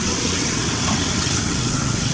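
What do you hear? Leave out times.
Outdoor ambience.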